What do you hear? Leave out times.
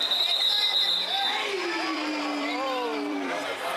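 Crowd of basketball spectators shouting and talking over one another, with many voices rising and falling at once and occasional sharp knocks from play on the court.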